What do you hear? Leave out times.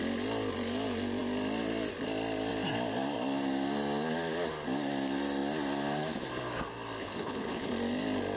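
Dirt bike engine being ridden hard, its pitch rising and falling over and over with throttle and gear changes.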